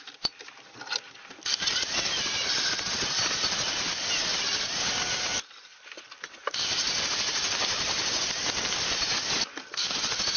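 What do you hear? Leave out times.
Ryobi angle grinder grinding a steel axe head, running in long passes broken by brief pauses.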